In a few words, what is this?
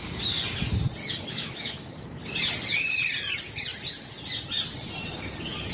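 parakeet flock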